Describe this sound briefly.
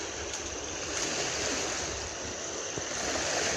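Steady hiss of surf washing on a beach.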